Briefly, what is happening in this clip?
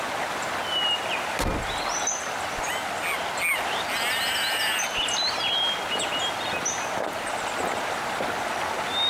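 Steady rush of a small river over rocks, with scattered bird chirps.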